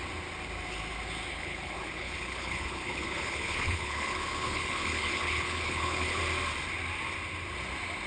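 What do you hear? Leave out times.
Racing go-kart engine running under throttle, a steady loud drone that comes in abruptly as the kart pulls away.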